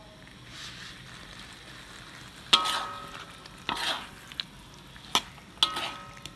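A spatula scraping and knocking against a metal pan while vegetables are stir-fried, with a soft sizzle underneath. From about two and a half seconds in come about six sharp knocks at uneven intervals, the pan ringing briefly after each.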